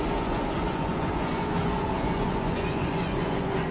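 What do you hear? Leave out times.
Diesel engine of an Indian Railways WDS-6 shunting locomotive running as it rolls past close by: a loud, steady, dense rumble with a faint engine hum.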